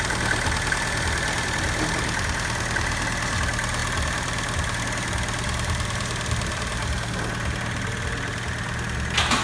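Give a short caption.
Fiat Punto 2's 1.2-litre 8-valve four-cylinder petrol engine (188A4000) idling steadily, heard close up from the engine bay.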